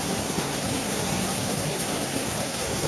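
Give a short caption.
Mountain stream rushing over rocks and pouring through small cascades between boulders: a steady, even rush of water.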